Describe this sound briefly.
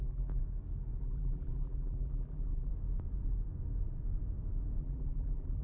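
Road noise inside a moving car: a steady low rumble of tyres and engine at road speed.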